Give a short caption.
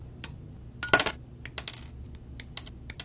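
Plastic kit parts being snipped off their sprues with side cutters: a run of sharp, irregular clicks, some much louder than others, over a faint steady low hum.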